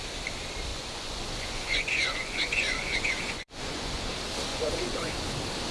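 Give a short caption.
Steady noise of surf and wind on the microphone, with faint voices coming and going.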